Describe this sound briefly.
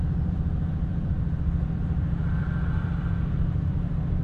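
Steady low rumble of engine and road noise from a vehicle driving at speed along a highway.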